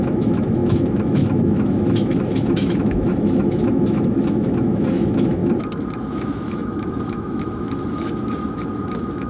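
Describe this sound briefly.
A window-mounted vehicle heater running, its fan a steady noise under quick regular ticking.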